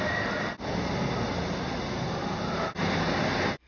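Loud wind buffeting the camera's microphone, a dense rumbling rush that breaks off sharply twice and falls away to a faint hiss near the end.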